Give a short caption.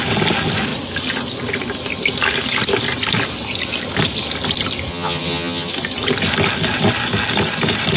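Tap water running into a stainless-steel kitchen sink, with small splashes and clatter as wet fish are handled over a plastic colander.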